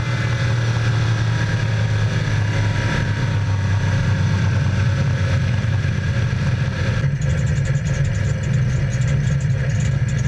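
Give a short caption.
850 hp 1968 Pontiac Firebird drag car's engine heard from inside the cabin.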